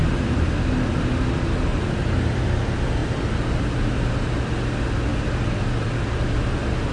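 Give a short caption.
Steady hiss with a faint low hum and no speech: the background noise of an open microphone on a recorded online call.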